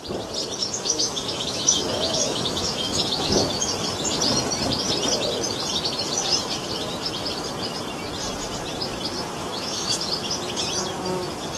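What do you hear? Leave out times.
A small flock of European goldfinches twittering.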